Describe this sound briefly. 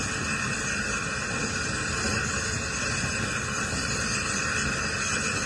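Steam locomotive passing close by with its coaches under a loud, steady hiss of steam.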